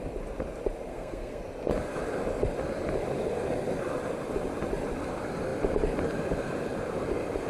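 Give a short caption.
Steady rush of a tall mountain waterfall, with scattered sharp clinks and knocks of metal canyoning gear against rock.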